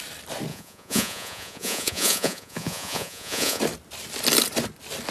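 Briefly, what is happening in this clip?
Hands squeezing and poking slime: dense, fast crackling and popping from air pockets in the slime.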